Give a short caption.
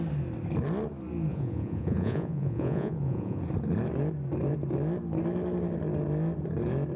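Drag-racing car engines revving hard on the startline, pitch swinging up and down again and again.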